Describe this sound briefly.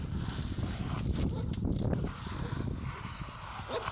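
Riding a bicycle on pavement: wind rushing over the microphone and tyre noise, with frequent clicks and rattles.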